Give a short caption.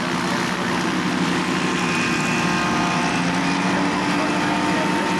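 Engine and propeller of the RagWing Ultra Piet ultralight running steadily during its climb-out and pass overhead.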